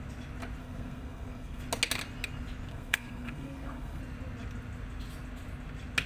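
Light clicks and taps of art tools being handled, picked up and set down on the tabletop: a quick cluster of clicks a little over one and a half seconds in, then single clicks about a second later and near the end.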